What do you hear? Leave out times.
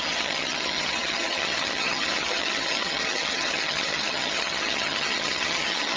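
Vertical band sawmill running steadily, its blade sawing through a teak log, a continuous loud machine hiss and hum with faint steady whining tones.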